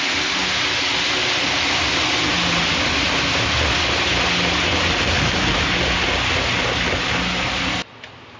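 Hornby OO gauge model APT train running past on layout track: a steady loud rush of metal wheels on rail with a low motor hum. About seven and a half seconds in it cuts off abruptly to a much quieter background with faint clicks.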